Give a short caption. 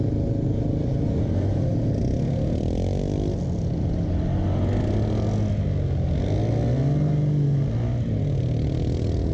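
Polaris Sportsman XP 1000 ATV's twin-cylinder engine idling.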